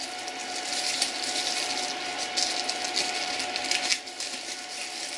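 Thin plastic bag crinkling and rustling as hands unwrap a multimeter from it. The crinkling stops about four seconds in, and there is one more short rustle near the end.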